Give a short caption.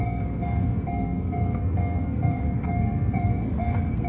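A railway level-crossing alarm rings in a steady repeating pulse over a low rumble as a 381 series electric limited express approaches through snow.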